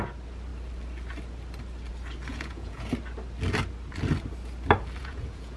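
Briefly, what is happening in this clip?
Toast, lettuce and tofu tenders being placed by hand and with chopsticks on a ceramic plate: scattered light taps and clinks.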